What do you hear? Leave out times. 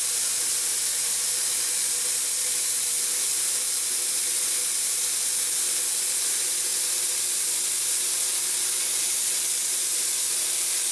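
Snap-on YA2225 plasma cutter's Alpha 3A air torch cutting through a sheet-steel truck tailgate: a loud, steady hiss of air and arc.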